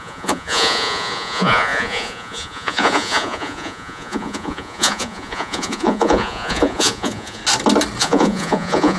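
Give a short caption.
Steel roller chains clinking and rattling against sprockets and the metal frame as they are worked onto the sprockets by hand.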